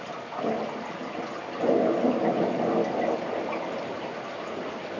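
Heavy rain falling during a thunderstorm, with a louder rush of water that swells up about two seconds in and eases off after about a second.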